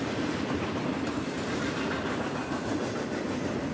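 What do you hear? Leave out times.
BNSF diesel freight locomotives sound a chord air horn in several long blasts, the grade-crossing warning, as they approach.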